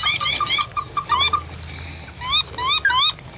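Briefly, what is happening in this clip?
Birds calling.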